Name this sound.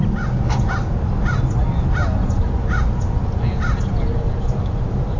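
golf club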